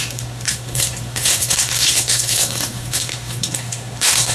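The plastic wrapper of a 2016-17 Donruss basketball trading-card pack crinkling and tearing as it is opened by hand. It comes in irregular rustles, loudest about four seconds in.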